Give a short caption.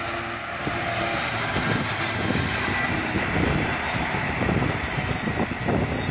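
Freight train of loaded bogie hopper wagons passing close by behind a locomotive.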